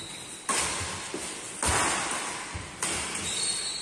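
Badminton rackets striking a shuttlecock in a rally, three sharp cracks about a second apart, the middle one loudest, each echoing in a large hall. A brief high squeak comes near the end.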